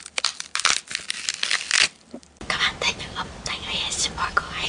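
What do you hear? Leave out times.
Celery stalks snapped and pulled apart close to a microphone.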